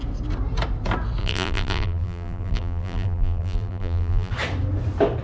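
Nylon zip tie being pulled tight around a wire, its ratchet clicking in quick runs, with a few sharper handling clicks near the end.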